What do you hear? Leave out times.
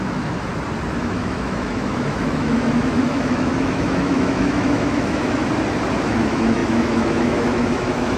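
Rubber-tyred Montreal Metro train running along the platform: a steady rumble with a motor hum that shifts in pitch as the train moves.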